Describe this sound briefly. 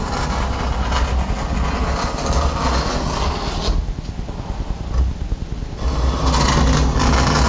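A razor blade scraping along a steel straightedge, slicing through the carbon-fibre cloth skin of a vacuum-bagged foam wing in light passes.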